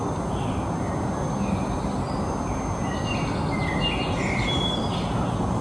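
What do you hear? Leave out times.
Woodland songbirds singing in short phrases over a steady background hiss.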